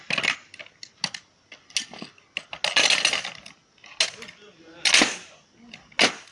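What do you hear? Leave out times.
Metal parts of a light machine gun being fitted together by hand during assembly: a series of sharp, irregular clicks and clacks.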